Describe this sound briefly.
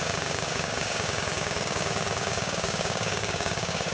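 Small Zatut tractor's engine running with a rapid, steady chugging beat.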